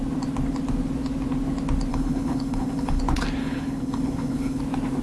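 Irregular light clicks and taps of a stylus on a tablet as letters are handwritten, over a steady low hum.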